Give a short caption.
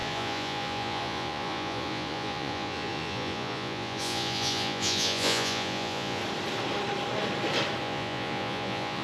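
Automatic paper-to-greyboard gluing machine running: a steady mechanical drone with a constant thin whine.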